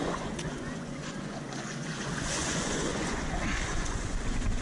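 Wind buffeting the microphone: a rumbling noise that grows stronger over the last second or two, with a few faint clicks.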